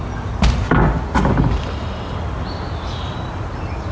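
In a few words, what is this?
knocks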